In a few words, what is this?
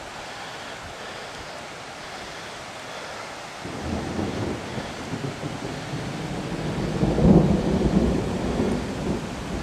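thunder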